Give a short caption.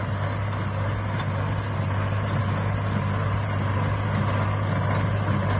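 Tractor engine running steadily under load as it pulls a working RXYK0910 round baler through straw.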